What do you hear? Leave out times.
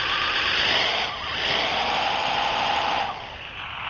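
Servonaut SM3 sound module in an RC Unimog 406 scale truck playing a simulated diesel truck engine through its speaker, the revs rising and falling as the truck crawls.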